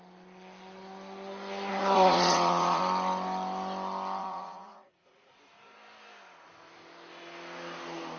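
Race car engines running hard uphill as two cars pass in turn. The first swells to a loud pass about two seconds in and stops abruptly. A second then builds up and passes close near the end.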